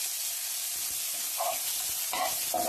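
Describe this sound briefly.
Onion, sweet pepper and celery sizzling steadily in hot oil in a skillet.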